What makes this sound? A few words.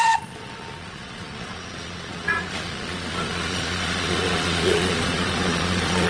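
train whistle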